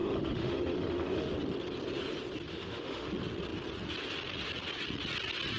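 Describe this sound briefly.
Falcon 9 first stage's nine Merlin engines under full thrust during liftoff and ascent, a steady, dense rocket roar.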